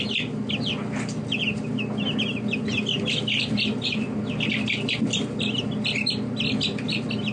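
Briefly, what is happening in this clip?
A brood of young chicks peeping without pause, many short, high, falling cheeps overlapping, a few louder ones standing out, over a steady low hum.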